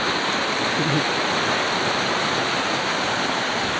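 Swollen, muddy floodwater of a river rushing over boulders: a steady, unbroken sound of fast-flowing water.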